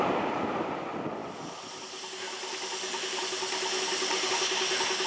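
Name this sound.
steam locomotive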